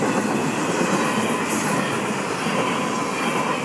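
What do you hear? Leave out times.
Florida East Coast Railway intermodal freight train rolling steadily past, its flatcars loaded with trailers and containers, with a constant rumble of wheels on rail and a thin, wavering squeal from the wheels.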